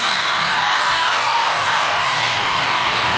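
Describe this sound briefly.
Indoor volleyball rally: the ball being struck by the players' hands and arms, with short sneaker squeaks on the court floor, over a steady din of voices echoing in the hall.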